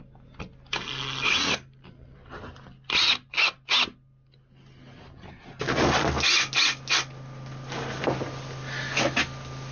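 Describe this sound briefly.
Work with a cordless drill fastening PVC foil liner to the concrete wall of a water tank: a string of sharp knocks, clicks and clatters.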